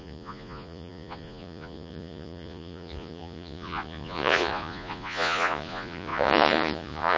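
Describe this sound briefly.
Wading through shallow river water: a swish and splash of water with each stride, repeated at a steady walking rhythm.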